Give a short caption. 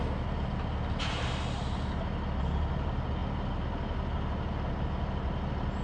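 Semi-truck diesel engine running steadily.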